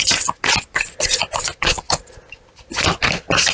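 A deck of tarot cards being shuffled by hand: a run of quick papery flicks and slaps for about two seconds, a short pause, then another burst near the end.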